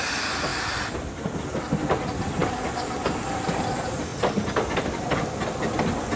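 Narrow-gauge steam train: a steady hiss of steam cuts off about a second in, then the wheels and coaches go by with irregular clicks and clanks over the rail joints and a low rumble.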